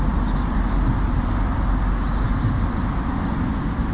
Aldingham, UK - Garden sounds
in my garden: traffic, birds, breeze blowing through the grasses and plants and distant planes. Recorded under a bright blue sky with a Tascam DR-05